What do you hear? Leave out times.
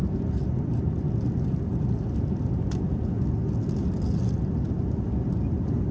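Steady low rumble of a jet airliner's cabin in flight, engine and rushing-air noise heard from a window seat, even and unbroken.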